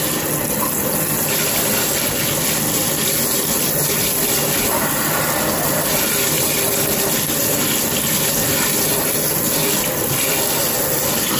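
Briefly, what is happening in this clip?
Pull-down kitchen faucet spray running steadily, the water spraying onto plant roots in a stainless steel sink.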